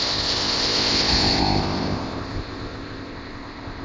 Sound effects > Vehicles
tampere car5
automobile, vehicle, car